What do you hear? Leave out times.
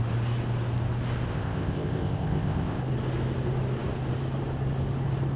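A motorboat's engine running.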